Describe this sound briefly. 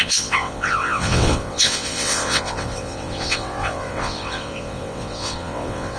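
Budgerigars chirping and chattering.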